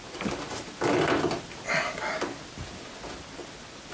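Short scrapes and knocks as a plastic-bottle washstand is handled and set in place. The loudest comes about a second in and another about two seconds in.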